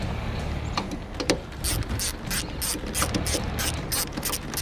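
Hand socket ratchet clicking in quick back-and-forth strokes as it backs out a bolt, a few clicks about a second in and then a steady run of about three a second from about two seconds in.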